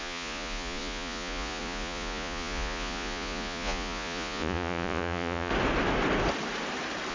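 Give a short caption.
A steady hiss.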